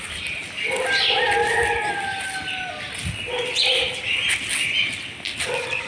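An animal's drawn-out call, falling slightly at its end, then a few shorter calls, with small birds chirping throughout.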